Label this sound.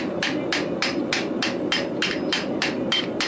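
hammer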